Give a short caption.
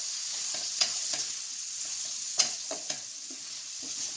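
Chopped onions and peppers sizzling in a stainless steel sauté pan while a wooden spoon stirs them. The spoon scrapes and knocks irregularly against the pan over the steady hiss of the frying.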